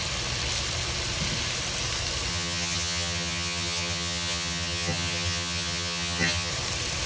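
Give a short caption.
Beef and vegetables sizzling steadily as they stir-fry in a frying pan. A wooden spoon knocks and scrapes against the pan in scattered sharp clicks as the food is turned.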